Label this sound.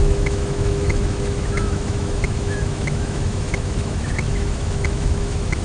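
ambient hum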